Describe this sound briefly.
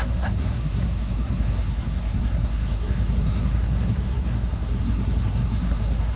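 Indian motorcycle's V-twin engine running at a steady low speed while riding along a sandy dirt trail, a low, even rumble with no revving.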